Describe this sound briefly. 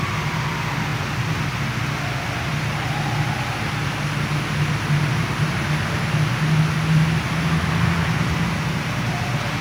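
Room noise in a large church: a steady low hum and hiss, with a few faint, short tones in the background.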